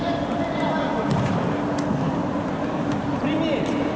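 Voices talking and calling out during a futsal game, with a few short sharp knocks of the ball being kicked.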